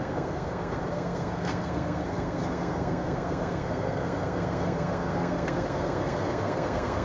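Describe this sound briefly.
English Electric Class 50 diesel locomotive's 16-cylinder engine running steadily as it hauls its coaches slowly closer, growing steadily louder.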